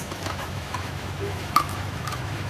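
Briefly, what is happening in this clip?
Raw, uncooked rice grains crunching between the teeth as a mouthful is chewed.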